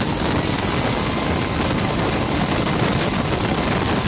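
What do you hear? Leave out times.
Gas turbine engine of a Rover Jet 1 recreation running under way, heard from the open cockpit as a steady rush with a strong high hiss, mixed with wind on the microphone.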